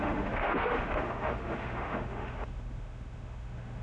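Scuffle sounds on an old film soundtrack: rough shuffling and scraping with a brief grunt about a second in. It fades out after about two and a half seconds, leaving only a faint low hum.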